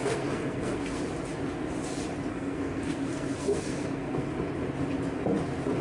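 A steady low machine hum, with a few light knocks about half a second in, near the middle and near the end.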